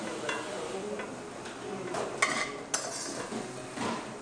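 A metal serving spoon scraping and clinking against a wok as stir-fried beef is spooned out onto a plate, in several short strokes, the loudest about halfway through.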